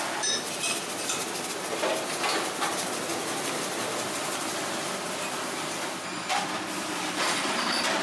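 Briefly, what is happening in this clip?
Abalone shells and a metal tray clinking and knocking as the shellfish are set out on a foil-lined tray.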